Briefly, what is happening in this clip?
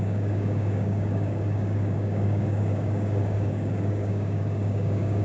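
Seaplane's engine and propeller in cruise, heard from inside the cabin as a loud, steady low drone that does not change.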